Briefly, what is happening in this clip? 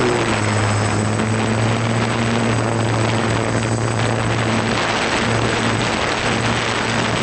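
Multirotor drone's electric motors and propellers running steadily in flight, heard from a camera mounted on the craft: a constant hum under a dense rush of air, with a thin high whine.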